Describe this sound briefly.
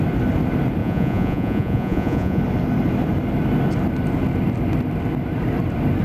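Steady engine and airflow noise inside a passenger airliner's cabin in flight, deep and even, with faint steady tones held above it.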